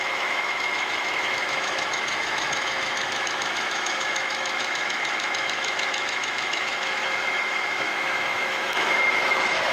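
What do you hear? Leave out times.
Milling machine running with a 3/4-inch corner-rounding end mill cutting into a bronze block, taking a pass about fifty thousandths deep.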